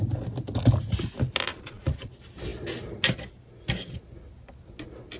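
Fingers handling a plastic S.H.Figuarts action figure and its sword: faint, irregular small plastic clicks and rubbing, with a few sharper single clicks in the second half.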